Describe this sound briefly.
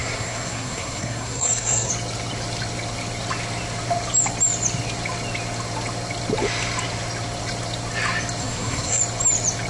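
Water pouring and trickling steadily into a garden pond, over a steady low hum.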